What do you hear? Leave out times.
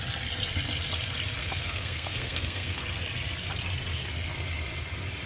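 Tap water running into a bathroom sink while soapy hands are washed under it: a steady hiss that slowly grows a little quieter.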